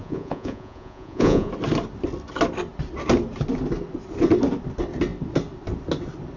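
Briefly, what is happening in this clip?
Handling noise from a resin printer being put back together: irregular clicks, knocks and scrapes of its metal and plastic parts as a panel is fitted back in place.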